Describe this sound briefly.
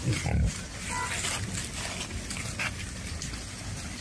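A herd of wild boar grunting: a string of short, low grunts.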